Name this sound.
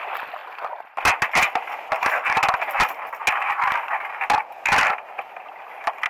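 kayak hatch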